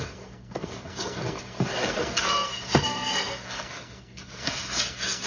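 Packing paper and plastic rustling and crinkling as parts are unwrapped and pulled from a cardboard box, with a few light knocks; the crinkling is densest near the end.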